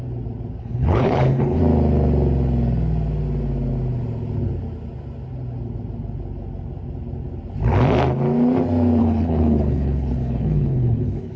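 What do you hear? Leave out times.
A 2019 Chevrolet Silverado LD's engine idling through a Carven competition exhaust, heard at the tailpipe.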